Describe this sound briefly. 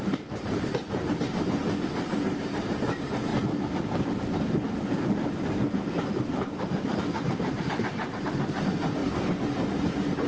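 Steam-hauled passenger train running along the line, heard from an open coach window: a steady rumble of the coaches with wheels clicking over the rail joints.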